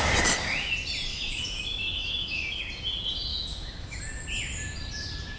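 Songbirds singing, with many short, high chirps and falling whistled notes overlapping one another from about a second in. Before that, a rustling noise with a couple of light clicks, which stops abruptly.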